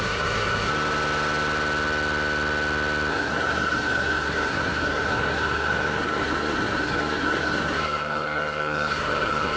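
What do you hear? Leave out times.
AM radio loudspeaker sounding electromagnetic interference from an LCD monitor, picked up through a hand-held copper-wire antenna: a loud steady buzz made of many tones, with a high whine that drifts slowly upward in pitch.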